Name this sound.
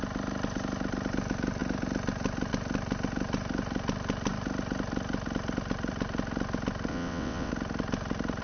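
motorcycle engine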